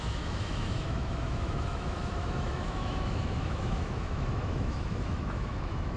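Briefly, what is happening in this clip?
Sur-Ron electric dirt bike motor running with a steady high whine, over heavy wind rumble on the microphone while riding.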